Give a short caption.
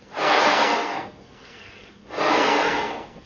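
A person breathing heavily in a steady rhythm.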